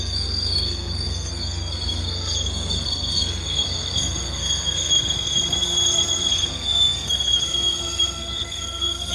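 Sound Transit Sounder commuter train's bilevel coaches moving past with a steady high-pitched wheel squeal over a low rumble. A lower set of squealing tones joins in near the end.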